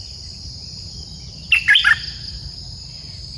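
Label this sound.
bulbul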